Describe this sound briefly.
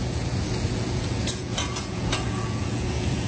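Food frying and sizzling on a steel teppanyaki griddle.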